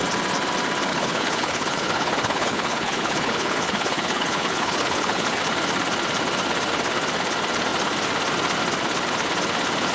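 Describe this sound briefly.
Military helicopter in flight heard from inside the cabin: a steady dense rush of rotor and engine noise with a few steady high whining tones.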